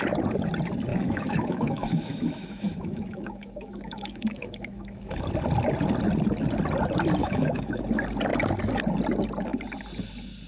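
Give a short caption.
Underwater scuba breathing.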